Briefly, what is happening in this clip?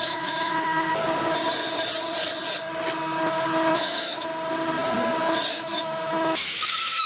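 Electric power tool motor whining.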